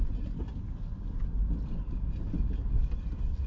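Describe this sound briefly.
Inside a vehicle crawling over a rocky dirt trail: a steady low rumble of engine and tyres, with many small knocks and rattles scattered throughout as the tyres go over rocks.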